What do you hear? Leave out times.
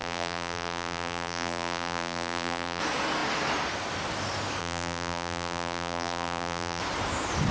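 Steady street traffic noise with car and truck engines running.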